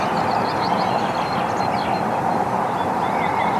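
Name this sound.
birds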